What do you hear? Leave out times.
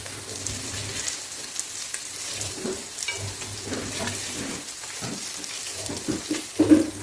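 Stovetop cooking: a steady sizzle with light clicks as washed rice is tipped into a pot of simmering pulao liquid.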